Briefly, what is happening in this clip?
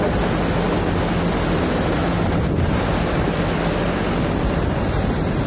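Brown floodwater rushing in a swollen stream under a road bridge, a loud, steady roar of churning water, with wind buffeting the microphone.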